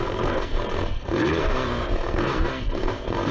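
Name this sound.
dirt bike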